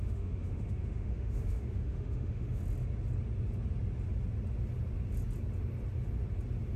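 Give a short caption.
Steady low rumble of a V/Line diesel passenger train running, heard from inside the carriage: engine and wheels on the rails.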